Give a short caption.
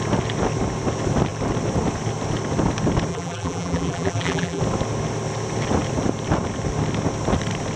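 Outboard motor of a rigid inflatable boat running steadily at about 30 mph, under heavy wind buffeting on the microphone, with frequent short knocks from the hull running over the chop.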